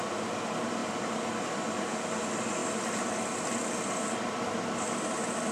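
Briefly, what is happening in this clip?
Milling machine spindle running with a drill bit cutting a clearance hole in a metal plate.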